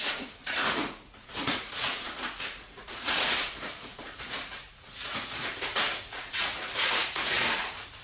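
Plastic packaging crinkling and rustling as it is handled and pulled free, in a series of irregular bursts.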